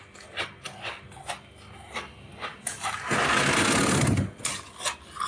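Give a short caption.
Thick freezer frost crunching: scraped and scooped off the freezer walls by hand.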